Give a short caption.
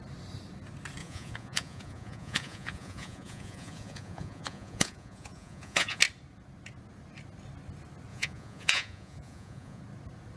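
Scattered sharp plastic clicks and taps as a Tenda router's plastic case is pried open and its circuit board handled and lifted out, over a steady low hum.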